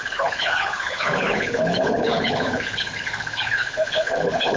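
Lions roaring, with a stretch of low roaring and grunting about halfway through. Birds chirp throughout over a steady high buzz.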